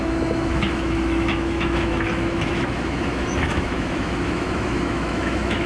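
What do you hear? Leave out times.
Cat 314E LCR excavator running under load, its engine and hydraulics making a steady drone with a constant tone, while short clanks and rattles come from the bucket and boom working in broken rock.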